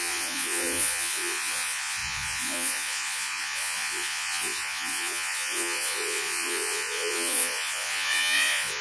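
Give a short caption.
Chicken pieces sizzling in hot oil in a wok, stirred with a metal spatula.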